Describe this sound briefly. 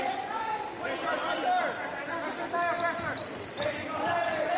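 Basketball game in a large gym: the ball bouncing on the hardwood court, with sneaker-and-floor knocks and players' voices calling out across the hall.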